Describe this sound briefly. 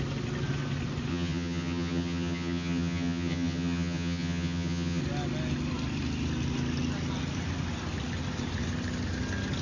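Vehicles in a slow roadside cruise, among them a large lifted truck, running past close by with a loud, steady low engine rumble for most of the stretch.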